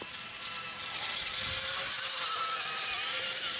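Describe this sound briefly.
The small electric motor and gears of a radio-controlled toy monster truck whining as it drives over concrete, its pitch wavering with the motor's speed.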